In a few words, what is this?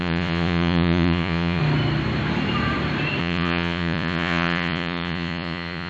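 engine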